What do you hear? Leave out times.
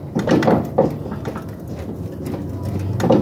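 Metal hand tools and bolts clicking and clinking in irregular bursts while a new engine mount is bolted in.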